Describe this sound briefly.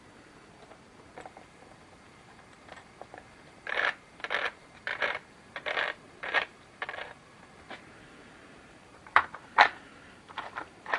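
Short clicks and rattles of a Lynxx 40 V chainsaw being put together by hand: its Oregon saw chain handled on the guide bar and the plastic side cover fitted.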